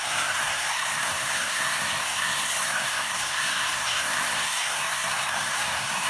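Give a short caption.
Poulan electric chainsaw running steadily as it cuts through the trunk of a dead oak.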